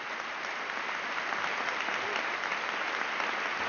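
Audience applauding, many hands clapping together, growing steadily louder.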